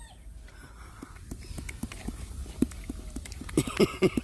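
Horse working its lips and muzzle right against the microphone: scattered clicks and smacks, then a quick run of lip flapping near the end.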